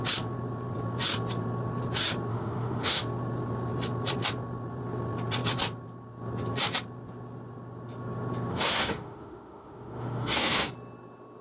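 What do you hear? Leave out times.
Tool work on a scooter's rear swingarm bolts.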